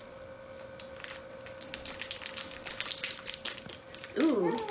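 Plastic wrapper of an Umaibo corn-puff snack stick crinkling and tearing as it is pulled open by hand, a quick run of crackles. Near the end a short vocal sound cuts in.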